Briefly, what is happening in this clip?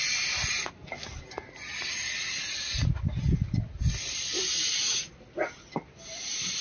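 Hand air pump hissing in repeated strokes.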